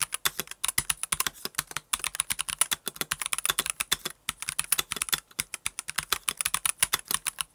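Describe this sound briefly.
Fast typing on a stock Akko 5075S mechanical keyboard with Akko White Wine switches and Akko black ASA keycaps: a dense, continuous run of keystrokes.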